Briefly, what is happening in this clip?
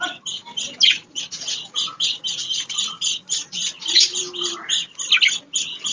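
Budgerigars chattering in a continuous stream of rapid, short warbling chirps.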